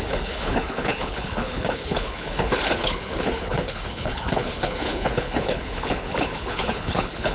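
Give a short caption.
Passenger coaches of a train rolling past close by: a steady rumble of steel wheels on the rail, broken by irregular clacks and knocks as the trucks pass over rail joints.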